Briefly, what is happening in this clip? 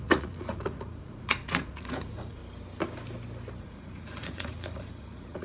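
Cardboard juice boxes being set down and slid into a small plastic mini fridge: a scattered series of light clicks and taps.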